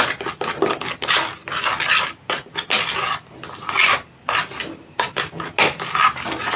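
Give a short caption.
Metal spoon stirring a thick mix of shaving foam and glue in a ceramic bowl: irregular wet scraping strokes with the spoon knocking and scraping against the bowl, pausing briefly now and then.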